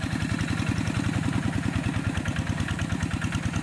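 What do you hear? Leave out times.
Single-cylinder diesel engine of a two-wheel hand tractor running steadily under load as it works a muddy rice paddy, with a fast even chugging beat.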